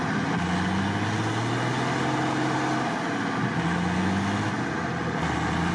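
Mercedes Unimog diesel engine working under load as the truck struggles out of deep swamp mud on a winch, its pitch changing with the throttle and settling higher about three and a half seconds in.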